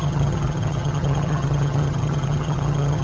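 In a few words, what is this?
electrical hum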